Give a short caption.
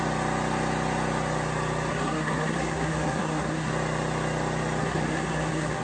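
Small portable engine generator running steadily at constant speed.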